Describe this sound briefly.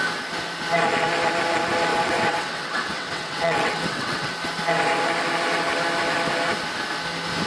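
3040T CNC router engraving aluminium with a 90° engraving bit, its spindle running at about 10,000 rpm.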